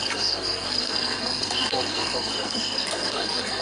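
Steady high-pitched trilling of crickets in the grass, with faint short chirps and one sharp click about two seconds in.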